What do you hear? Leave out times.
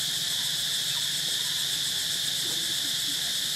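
Steady, high-pitched drone of insects, unchanging throughout.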